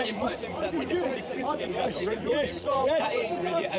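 Speech only: a voice further from the microphone is talking, with crowd chatter around it.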